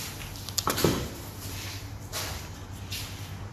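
Concrete tiles knocking and scraping against each other and the cardboard box as one is drawn out of the stack, with a sharp knock about half a second in and fainter knocks after.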